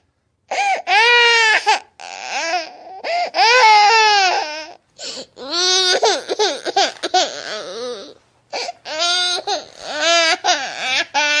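Baby crying: a run of high, wavering wails broken by short gasps and sobbing catches.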